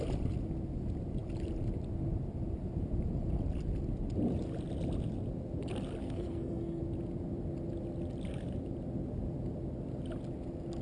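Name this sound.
water splashing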